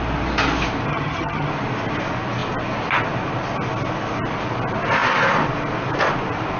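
Kitchen handling sounds: three light clicks and knocks of cookware and utensils being set out, with a brief sliding swish about four and a half seconds in.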